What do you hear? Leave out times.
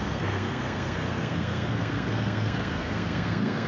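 Steady road traffic noise with a low engine hum.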